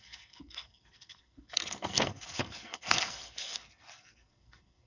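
Paper rustling and scraping as a page of a hand-drawn picture book is turned: a few faint ticks, then about two seconds of loud rustling that fades out after about four seconds.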